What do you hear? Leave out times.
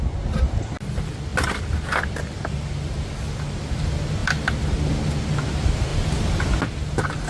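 Plastic recovery traction boards being handled.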